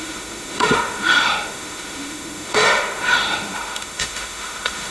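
Axe chopping into an upright log on a chopping block: two sharp blows about two seconds apart, then two lighter knocks near the end.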